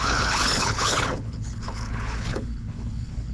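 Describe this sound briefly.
An RC rock crawler's electric motor and gears whine in stop-and-go bursts as it climbs over rocks and dirt, the pitch wavering with the throttle, with the tyres scrabbling on the loose ground.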